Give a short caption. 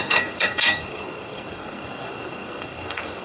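Metal clicks and clinks as a new wheel stud is fitted into a wheel hub flange.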